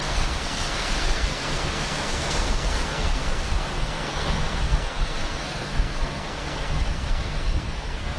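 Rough surf breaking and churning, with wind buffeting the microphone: a steady rushing noise that swells and eases.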